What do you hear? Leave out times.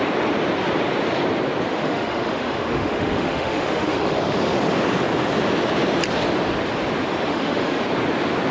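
Rough sea surf breaking and washing over a boulder shore: a steady, unbroken rush of churning white water.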